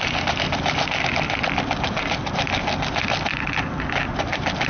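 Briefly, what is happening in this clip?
Curled C- and 6-shaped 6061 aluminum lathe chips poured from a paper cup onto cardboard.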